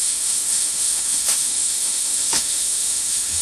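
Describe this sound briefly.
Kitchen handling sounds: a few light sharp clicks and knocks over a steady faint hiss, as raw chicken pieces are arranged in a metal roasting pan.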